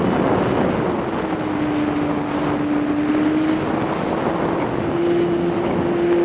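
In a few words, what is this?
model airplane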